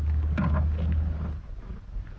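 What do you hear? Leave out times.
Low wind rumble on the microphone with a couple of light knocks as camera gear is lifted out of a car boot.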